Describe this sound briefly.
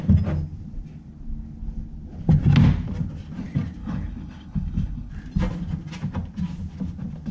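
Hand pressing and rubbing a rubber mat flat in the base of a Picobrew Z1 brewing appliance, with scattered knocks and thumps against the case.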